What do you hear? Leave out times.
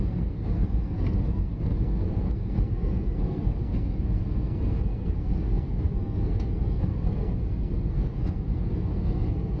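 Steady cabin noise inside an Airbus A320 on descent: an even, low rumble of the jet engines and airflow, heard from a window seat beside the engine.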